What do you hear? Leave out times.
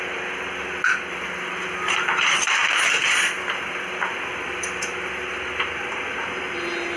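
Wooden handloom being worked.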